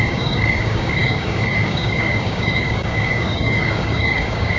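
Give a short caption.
Night ambience.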